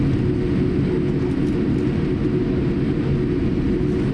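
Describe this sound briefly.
Steady cabin noise inside a Boeing 787-8 airliner taxiing on the ground, with a constant engine hum over a low rumble.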